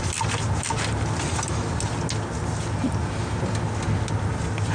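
A handful of short, sharp clicks and taps at uneven intervals from a hand wrench working the timing cover bolts on an LS engine, over a steady low hum.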